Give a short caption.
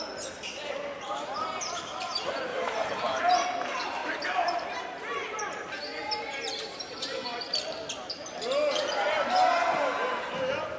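Basketball game sound in a gymnasium: the ball bouncing on the hardwood court with players and onlookers calling out indistinctly, all echoing in the large hall.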